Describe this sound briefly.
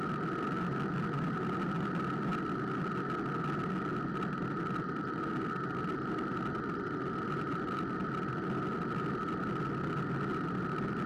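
Bicycle disc brake squealing in a steady high tone under partial braking, which the rider puts down to the Centerlock rotor mounting. Under it runs the loud rushing of semi-metallic brake pads and rolling noise, carried through the frame into the camera mount.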